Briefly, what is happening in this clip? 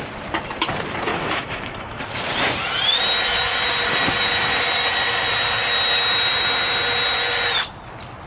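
Small electric motor of a Spin-It-Off magnet wand spinning its magnets to strip magnetite from a gold pan, with a steady whine.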